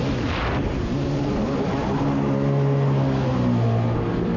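Jet ski engine running at high speed across open water, its note climbing a little about a second in and then holding steady, over the rush of water and spray against the hull.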